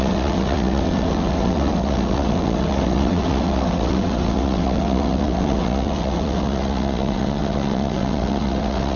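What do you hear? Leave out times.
Boat engine running at a steady cruising speed as the boat skims across shallow flats, a constant drone.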